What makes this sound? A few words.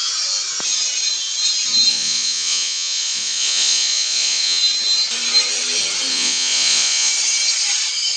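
power tool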